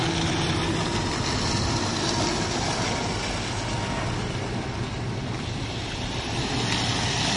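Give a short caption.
Fountain jets splashing into their basin under rain, a steady watery hiss.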